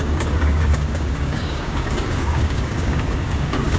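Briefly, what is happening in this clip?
Miniature passenger train running steadily along its track, heard from an open passenger car: a continuous low rumble with light clicking of the wheels over the rail joints.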